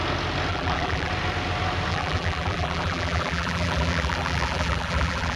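Vintage tractor engine running steadily as the tractor drives off across the field.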